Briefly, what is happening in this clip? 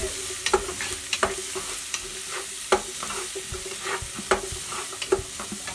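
Garlic and diced onion sizzling as they sauté in butter in a pot, with a wooden spatula clicking and scraping against the pot as it is stirred.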